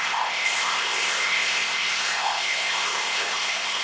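Steady, even background hiss with a faint high whine, and a couple of faint small handling sounds as the plastic distributor parts are worked in the fingers.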